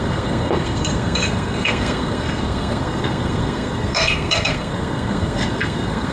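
Metal fork clinking and scraping against a ceramic plate while food is scooped up: scattered sharp taps, the loudest a quick run of several about three and a half seconds in.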